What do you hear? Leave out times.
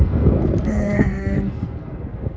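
Wind buffeting the microphone in gusts.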